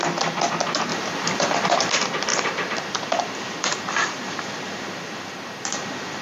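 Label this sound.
computer keyboard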